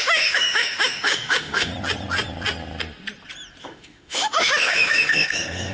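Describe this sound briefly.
Two dogs barking and growling at their own reflection in a mirror.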